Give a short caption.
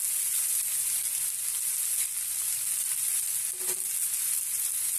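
Lamb ribs sizzling in a Saladmaster electric skillet, a steady high frying hiss.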